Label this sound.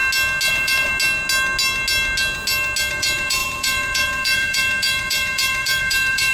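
crossing bell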